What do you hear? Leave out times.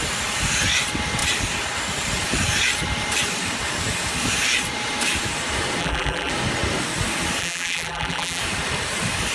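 CNC metal spinning machine running, its spindle turning an iron blank while the roller presses the metal down onto the mandrel.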